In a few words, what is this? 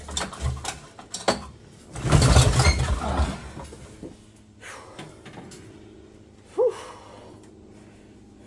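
snowmobile engine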